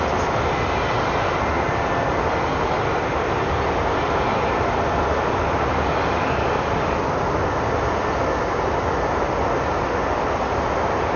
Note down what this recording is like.
Distant sounds heard from the edge of this vast hole in the ground. It's desolate sight on a warm summer day.